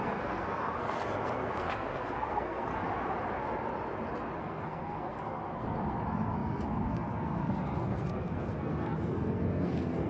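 Busy city street ambience on a bridge: steady traffic noise mixed with the indistinct chatter of passers-by.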